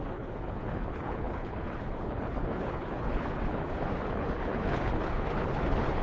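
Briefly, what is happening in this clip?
Wind rushing over the microphone of a camera on a bicycle riding downhill, a steady noise that grows slowly louder as the bike picks up speed.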